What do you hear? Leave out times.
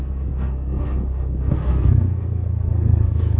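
Riding on a motorcycle or scooter: a steady low engine and road drone that shifts a little in pitch as the speed changes.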